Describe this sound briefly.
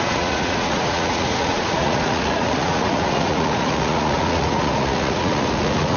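Heavy downpour pouring as a steady hiss, with the low running of traffic underneath.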